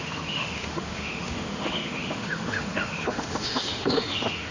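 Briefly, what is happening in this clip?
Domestic hens clucking, with many short calls overlapping.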